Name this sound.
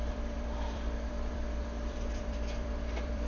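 hum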